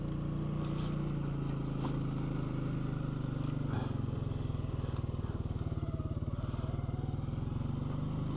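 Can-Am Outlander 700 ATV's single-cylinder engine running steadily at low speed while the quad crawls along a rough, brush-choked trail, with a couple of light knocks about one and a half and three and a half seconds in.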